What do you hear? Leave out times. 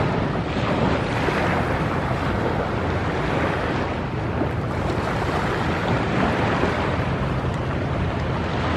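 Small sea waves breaking and washing up onto a sandy beach.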